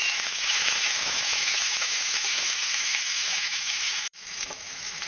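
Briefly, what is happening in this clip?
Boiled, still-moist olives dropped into hot oil in a kadai, frying with a loud steady sizzle, stirred with a metal spatula that clicks and scrapes against the pan a few times.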